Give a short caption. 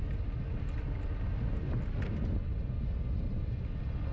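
Steady rush of wind buffeting a bike-mounted action camera's microphone, mixed with tyre noise on the path while riding, with a few faint brief ticks.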